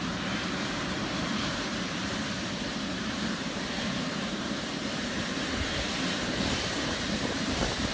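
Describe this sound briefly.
Boeing 777's GE90 turbofan engines running at idle thrust as the airliner taxis slowly past: a steady, loud jet rush with a low hum.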